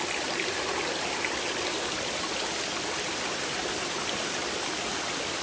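Small rocky hill stream running steadily over and between stones.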